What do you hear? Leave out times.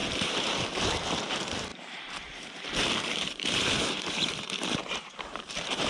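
Thin plastic pack liner rustling and crinkling as stuffed sacks of gear are pushed down into it by hand, in uneven handfuls with short pauses.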